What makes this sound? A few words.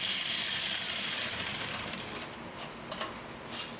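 power tool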